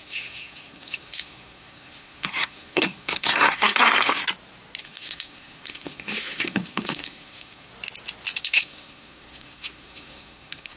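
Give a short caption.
Small metal parts clicking and clinking as they are handled and fitted together by hand: a threaded screw, a handle and a machined metal block.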